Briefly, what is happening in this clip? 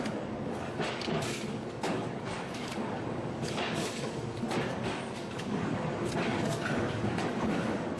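Workshop noise around a mechanical punch press working stainless-steel sink bowls: frequent, irregular metal clanks and clatter over a steady machine hum.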